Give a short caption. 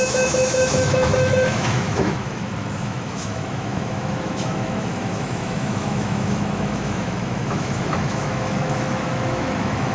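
MTR M-Train electric multiple unit at a station.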